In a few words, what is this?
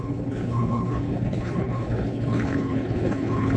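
reversing alarm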